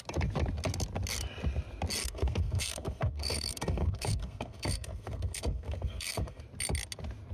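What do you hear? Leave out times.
Tools and parts at a BMW E60 clutch pedal pivot clicking and knocking rapidly and irregularly as the pedal pin and bushes are worked on.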